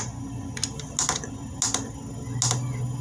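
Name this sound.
heater control panel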